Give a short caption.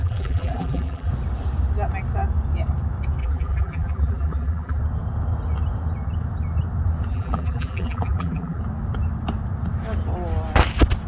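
Voices talking indistinctly over a steady low rumble.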